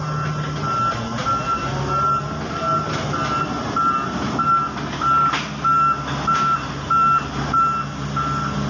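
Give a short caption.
Volvo EW145B wheeled excavator's warning alarm beeping in a steady train of evenly spaced high-pitched beeps, over the steady hum of the machine's diesel engine running.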